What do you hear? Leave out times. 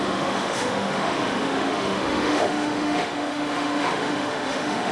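Small engine of a rail-mounted tie-handling gantry crane running steadily, with a few sharp metal knocks.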